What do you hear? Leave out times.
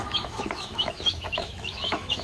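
A brood of baby chicks peeping continuously in short, high chirps while they peck feed from a plastic basin, with many light taps of beaks on the plastic.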